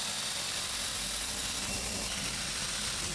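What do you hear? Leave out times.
Steel sword-handle plate being ground on a spinning grinding wheel, shaping it to a marked outline: a steady grinding noise over the running motor.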